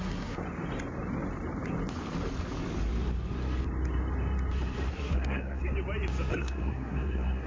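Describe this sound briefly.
A boat motor running steadily, with wind rumbling on the microphone.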